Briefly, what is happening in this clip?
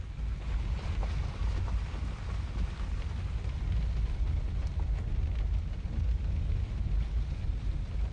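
Steady low road rumble and wind buffeting inside a moving car's cabin as it drives a dirt road.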